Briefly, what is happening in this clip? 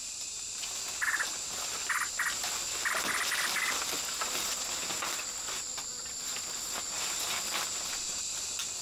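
Insects shrilling steadily at a high pitch.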